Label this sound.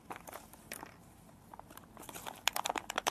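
plastic bag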